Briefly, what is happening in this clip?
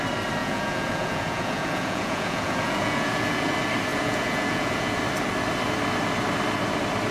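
Scania aerial ladder truck running its hydraulic ladder drive, with a steady engine sound and hydraulic whine as the ladder raises and extends.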